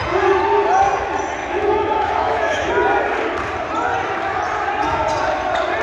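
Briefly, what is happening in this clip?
Basketball game sounds in a reverberant gym: many voices of players and spectators calling out and talking over one another, with a basketball bouncing on the hardwood floor.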